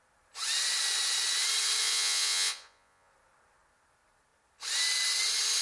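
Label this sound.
cordless drill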